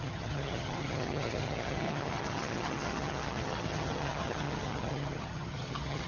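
Small waves washing and splashing over shoreline rocks, the wash swelling a little louder about two seconds in, with wind buffeting the microphone.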